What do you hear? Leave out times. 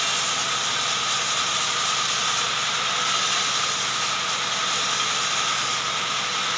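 Large sawmill band saw running steadily, a constant machine drone with a steady high tone over it.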